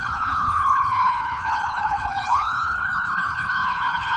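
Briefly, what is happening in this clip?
Several emergency-vehicle sirens, ambulances among them, wailing together as a convoy approaches.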